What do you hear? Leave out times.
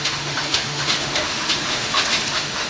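Compact tractor engine running with a rapid, irregular clatter as its wheels bump over the concrete ribs of a test track.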